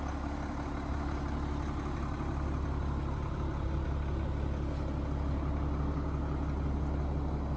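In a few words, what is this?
truck engine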